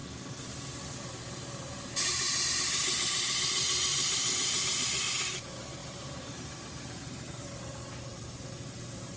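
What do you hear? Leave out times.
A hedge-shear blade being ground on a running belt grinder.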